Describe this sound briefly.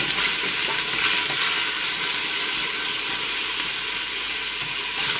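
Onion, carrot and beef scraps sizzling in hot oil in a stainless steel stockpot as they brown.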